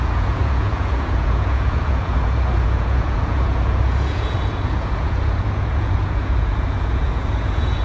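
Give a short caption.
Steady city road traffic noise: a continuous low rumble of passing vehicles and engines, with a few faint high squeals along the way.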